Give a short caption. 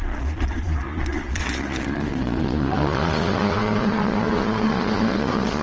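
Racing snowmobile engine running hard.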